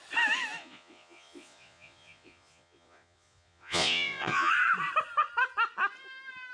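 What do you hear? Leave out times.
A cat yowling.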